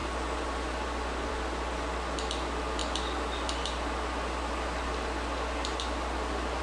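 Computer mouse button clicked four times, each click a quick press-and-release pair, over a faint steady hum in near silence.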